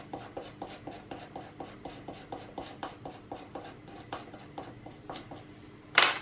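A pointed tool scraping quickly back and forth over the planar-magnetic driver's thin aluminium-on-film diaphragm foil, about four to five short scratchy strokes a second, with one louder scrape near the end. The scraping wears through a coating on the foil's aluminium trace so that the multimeter can get a reading.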